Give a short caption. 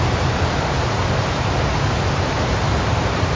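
Waterfall pouring over a rock ledge into a rocky stream, with water rushing between boulders below: a steady, unchanging rush of falling water.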